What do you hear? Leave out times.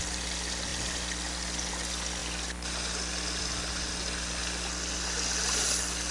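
Small stream of water running and trickling, a steady even rush, with a faint steady low hum underneath.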